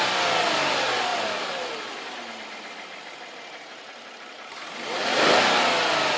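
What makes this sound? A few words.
car engine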